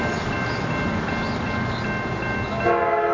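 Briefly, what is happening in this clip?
A train approaching, its low rumble growing steadily louder.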